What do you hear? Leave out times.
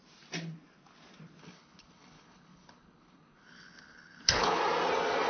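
Handheld gas torch being lit.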